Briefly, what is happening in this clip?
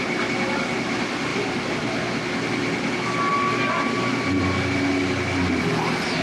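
Steady mechanical rumble of the old mill's turning works.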